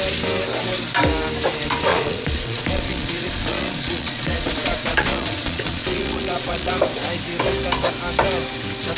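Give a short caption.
Diced pork, onion and garlic sizzling in a nonstick wok in the pork's own rendered fat, while a wooden spatula stirs and scrapes through them with scattered knocks against the pan.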